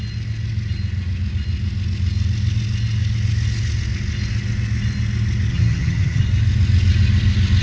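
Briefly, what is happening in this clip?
Diesel locomotives of an approaching intermodal freight train: a low engine rumble growing steadily louder.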